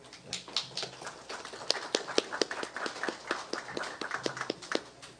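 A quick, irregular run of sharp taps, about four a second, lasting roughly four and a half seconds and stopping a little before the end.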